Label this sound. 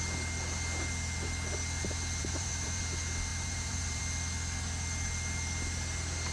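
carpet extractor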